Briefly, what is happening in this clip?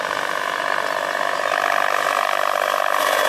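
Electric drive and rotors of a large-scale RC AS-350 Ecureuil model helicopter (2.5 m rotor) in flight: a steady whine over a rotor hum.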